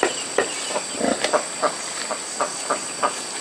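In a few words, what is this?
insects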